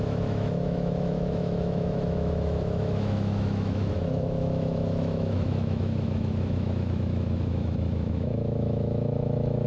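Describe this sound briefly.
Motorcycle engine running at road speed with the rush of wind and road noise.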